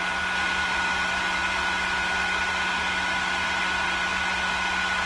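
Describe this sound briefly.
Tacklife HGP73AC electric heat gun blowing hot air steadily through its reflector nozzle to shrink heat-shrink tubing on a wire. It makes a constant rush of air with a steady low hum and a higher whine.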